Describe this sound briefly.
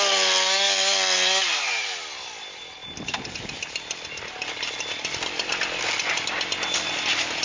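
Firefighter's gas-powered saw cutting through a house's shingled roof to vent the fire. It revs up, rising in pitch, and runs at full speed in three long bursts.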